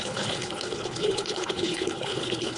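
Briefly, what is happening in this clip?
Water pouring and gurgling unevenly out of a homemade automatic bell siphon's PVC drain pipe into the bucket below, as the grow-media bucket starts to dump and the siphon builds toward full discharge.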